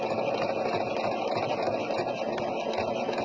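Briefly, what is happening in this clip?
Electric domestic sewing machine running steadily at speed, stitching the rows of topstitching through a bucket hat's brim.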